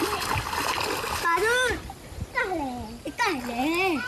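Water splashing as a small child slaps a muddy river's surface with his hands, through about the first two seconds. After that a young child's voice calls out in drawn-out cries that rise and fall.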